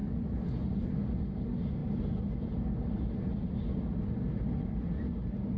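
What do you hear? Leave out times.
Shinkansen bullet train running at speed, heard from inside the passenger cabin as a steady, loud low rumble.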